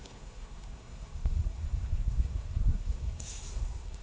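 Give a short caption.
Handheld camera jostled while being carried over snow.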